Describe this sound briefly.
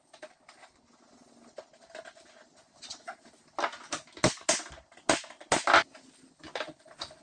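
Beadboard panelling being fitted to a cabinet end: scattered sharp wooden knocks and clicks.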